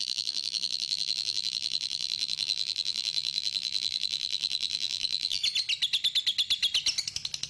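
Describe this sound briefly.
Lovebird 'ngekek'.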